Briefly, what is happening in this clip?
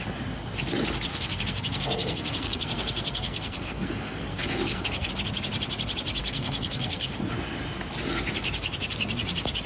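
Wooden hand-drill spindle spun back and forth between the palms in the notch of a hearth board, with a pinch of sand in the notch for grip.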